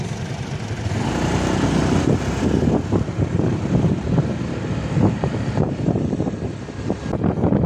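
Riding noise of a moving two-wheeler: wind buffeting the microphone with irregular low thumps over a steady road rumble, and a faint engine hum for a couple of seconds early on.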